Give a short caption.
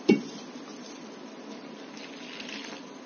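Water poured from a steel tumbler onto rice flour in a metal pot, in several short splashing pours.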